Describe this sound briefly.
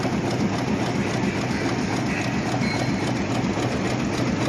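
Plastic bag-making machine (side-welding and bottom-sealing) running at speed: a steady mechanical clatter from its rollers, film feed and sealing and cutting heads, with a fast, even clicking.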